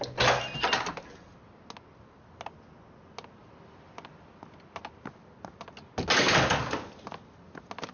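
Footsteps, sharp quick clicks of heeled shoes on a hard floor, with two louder, noisier sounds about a second long, one near the start and one about six seconds in.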